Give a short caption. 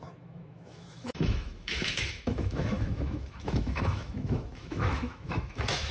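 Dogs at play.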